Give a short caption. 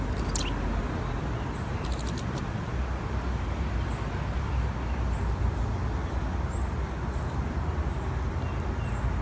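Outdoor backyard ambience.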